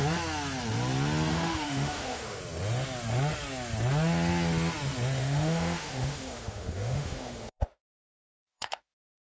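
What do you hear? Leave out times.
Petrol chainsaw revving up and down over and over as it cuts through the branches of a fallen tree.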